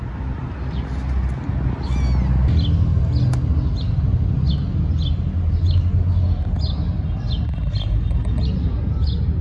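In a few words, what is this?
kitten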